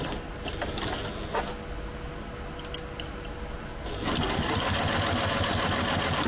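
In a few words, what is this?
sewing machine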